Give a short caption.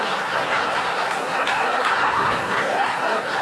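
Comedy club audience laughing after a punchline, the laughter gradually fading.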